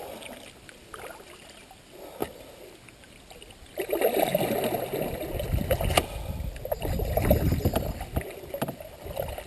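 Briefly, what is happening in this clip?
Wooden paddle strokes pulling through the water beside a skin-on-frame canoe, with water swishing along the hull.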